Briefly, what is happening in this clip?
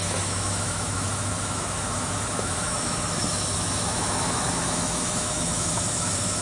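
Blanchard No. 11 rotary surface grinder running under power.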